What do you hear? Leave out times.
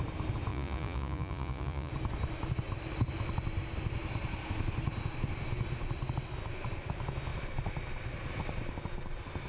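Strong wind buffeting the microphone with a deep, gusting rumble, over the steady hum of an Airbus A380-861's four Engine Alliance GP7200 engines on final approach.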